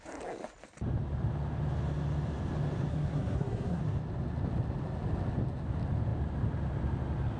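Motorcycle riding at road speed: a steady low engine drone with wind and road noise, heard from a camera mounted on the bike. It sets in abruptly about a second in, after a quieter moment.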